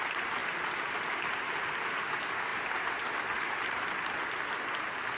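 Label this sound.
applause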